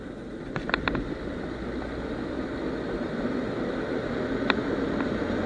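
Diesel engine of an old Škoda 706 truck running steadily under way, heard from inside the cab, with a few short clinks of loose cab fittings: a cluster about half a second in and more near the end.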